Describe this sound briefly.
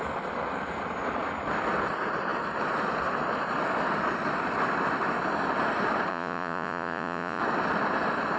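Liquid-fuel camping stove with a built-in tank, just lit and burning with a steady, loud hiss.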